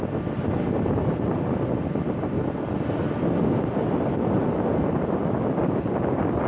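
Steady wind buffeting the microphone, a loud rough rumbling hiss with no distinct knocks or tones.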